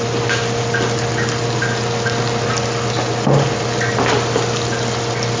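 Potato and chickpea curry cooking quietly in a pan, with a steady low hum, faint ticks about twice a second, and one sharp click about halfway through.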